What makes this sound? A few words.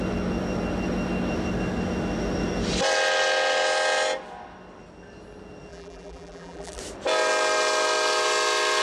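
train horn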